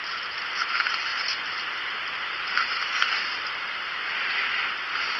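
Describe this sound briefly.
Steady rushing of creek water, with a few soft rustles and clicks scattered through it.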